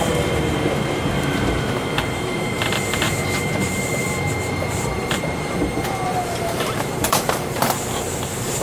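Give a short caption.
Tokyo Monorail 2000 series car running, heard from on board.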